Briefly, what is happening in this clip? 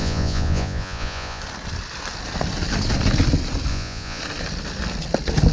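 Mountain bike ridden over a rough trail: continuous tyre and rattle noise that swells and fades in waves, with a few sharp knocks along the way.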